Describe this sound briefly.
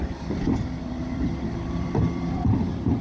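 Dennis Elite 6 refuse truck working at the kerb: the diesel engine runs on while the Terberg OmniDek rear lift raises and tips wheelie bins, with repeated clanks and knocks of bins against the lift.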